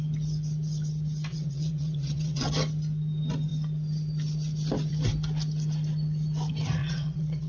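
Chef's knife slicing a tomato on a wooden cutting board: a few scattered knocks of the blade meeting the board, the sharpest about four and a half seconds in, with soft rubbing strokes between them, over a steady low hum.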